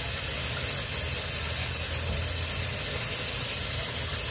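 Kitchen tap running steadily off to the side, a constant even hiss of water with a low hum under it.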